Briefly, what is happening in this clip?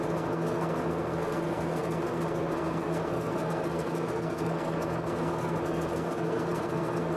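Tractor engine running steadily, heard from inside the cab.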